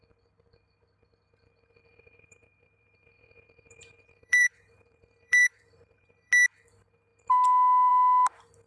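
Workout interval timer counting down to the start of a round: three short high beeps a second apart, then one longer, lower beep about a second long that signals go.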